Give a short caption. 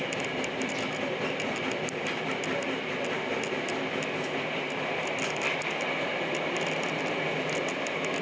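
Tokyo Metro Namboku Line subway train running underground, heard from inside the car: a steady rumble of wheels on rail, with scattered faint clicks.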